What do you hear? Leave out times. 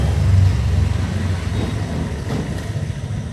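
Passing road vehicles.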